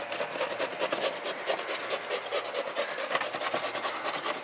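Raw potato being grated by hand on a metal grater in a plastic bowl: quick, even rasping strokes, several a second.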